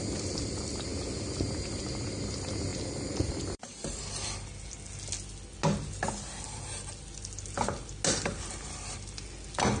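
Cooking in a metal pot on the stove: at first a steady low noise from the pot. Then a wooden spoon stirs and scrapes rice through a sauce, knocking sharply against the pot four times, loudest near the end.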